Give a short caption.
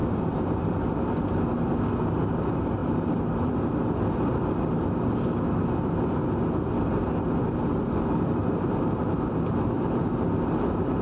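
Airbus A320 cabin noise in flight shortly after takeoff: steady jet engine and airflow noise heard from inside the cabin at a window seat over the wing, with a low steady hum.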